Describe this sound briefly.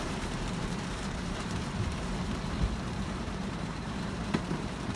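Rain falling on a car, heard from inside the cabin as a steady hiss over the low hum of the car.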